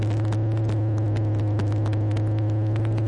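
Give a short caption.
Dirt-track stock car engine heard from inside the cockpit, running at low, even revs.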